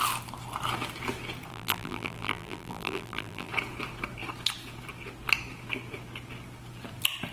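Close-up chewing of a McDonald's Chicken McNugget: irregular crisp crunches and mouth clicks as the breaded nugget is bitten and chewed, with a fresh bite near the end.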